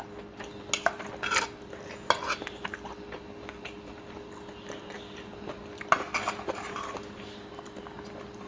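Metal spoon scraping and clinking against a ceramic plate while scooping up fried rice: a few sharp scrapes in the first two or three seconds and another cluster about six seconds in. A steady low hum runs underneath.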